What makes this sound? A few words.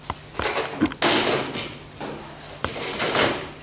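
kneading trough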